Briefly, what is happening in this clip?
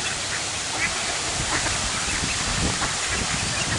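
Mallard hen and ducklings calling faintly while feeding.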